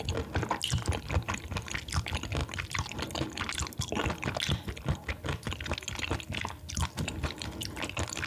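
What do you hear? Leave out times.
Close-miked wet chewing of raw baby squid: a steady stream of small squishy clicks and mouth smacks.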